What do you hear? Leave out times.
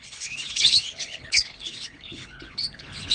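Rosy-faced lovebirds chirping in quick, shrill bursts, several birds calling over one another.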